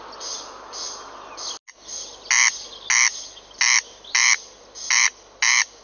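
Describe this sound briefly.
Corncrake calling.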